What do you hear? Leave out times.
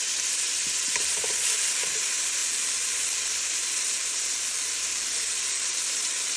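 Chopped onion, tomato and peppers sizzling steadily in hot oil in a stainless steel stockpot, with a wooden spoon stirring the vegetables and a few light clicks.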